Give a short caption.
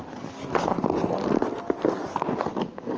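Close handling noise: irregular clicks, knocks and rubbing as fingers work over the recording phone and objects on a wooden table.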